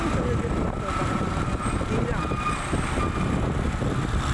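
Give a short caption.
Steady riding noise on a moving motorcycle: a continuous low rumble of engine, road and wind on the microphone.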